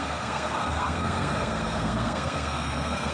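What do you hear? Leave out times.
A 4x4 jeep's engine running steadily at low revs, a low even hum, with faint voices over it.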